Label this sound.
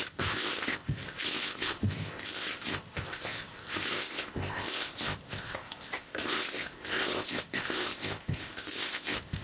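slime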